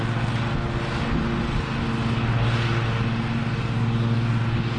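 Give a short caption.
Toro TimeCutter MyRide zero-turn mower engine running steadily while the mower cuts grass.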